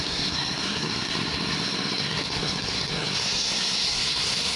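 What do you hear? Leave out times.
Belt-driven bench circular saw ripping sengon wood, its engine running steadily underneath.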